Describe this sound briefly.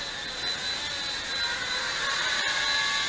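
Blade Nano QX micro quadcopter in flight.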